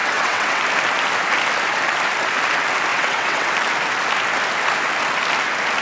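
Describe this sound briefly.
Members of parliament applauding.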